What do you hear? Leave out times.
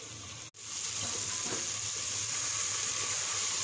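Chicken pieces frying in hot oil in a pot, a steady sizzle.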